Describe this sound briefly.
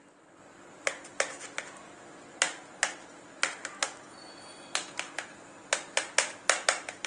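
A knife tapping on a metal steamer plate while cutting soft steamed brinjal into pieces.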